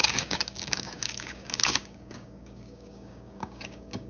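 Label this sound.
card pack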